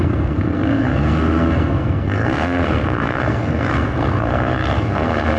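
Several dirt-bike engines revving, their pitches rising and falling as the bikes climb a steep dirt hill.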